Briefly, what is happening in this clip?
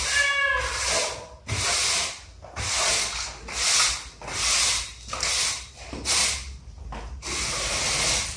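Push broom sweeping dust and rubble across a bare concrete floor.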